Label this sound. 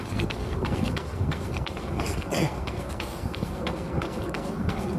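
footsteps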